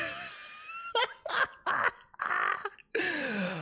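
A man's wordless vocal sounds: short throaty exclamations, ending in a long falling groan near the end.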